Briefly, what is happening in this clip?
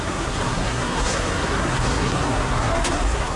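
Steady engine and road rumble heard from inside a moving truck's cabin in city traffic.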